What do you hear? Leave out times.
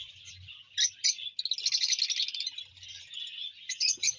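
A flock of peach-faced lovebirds chattering: many rapid, shrill chirps overlapping without a break.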